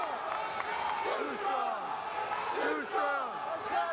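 Many voices shouting and calling out at once, a crowd of people yelling encouragement over each other in a large echoing gym.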